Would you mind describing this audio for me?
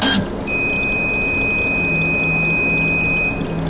russian atm usage